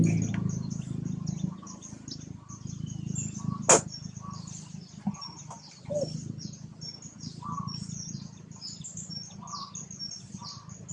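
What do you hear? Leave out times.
Birds chirping in the background, a steady run of short, high, falling chirps.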